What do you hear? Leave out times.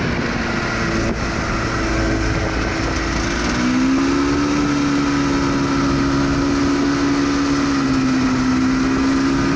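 Yamaha Phazer 480cc two-stroke snowmobile engine powering a go-kart at speed.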